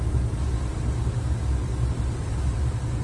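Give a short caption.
Steady low rumble of engine and tyre noise inside a heavy vehicle's cab cruising on a wet motorway.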